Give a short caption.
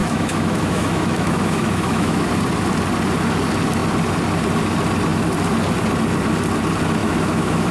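Engines of rice-harvest machinery, a Kubota combine harvester and a small tracked rice-sack transporter, running steadily.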